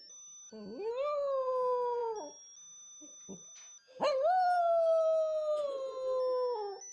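Small dog howling twice, a short pause between: each long howl jumps up in pitch at the start and then slides slowly down. The second howl, about four seconds in, is louder and longer than the first.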